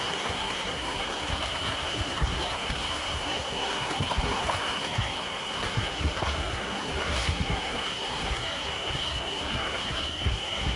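Shallow mountain stream running over rocks: a steady rushing hiss, with a steady high-pitched buzz over it and scattered low thuds.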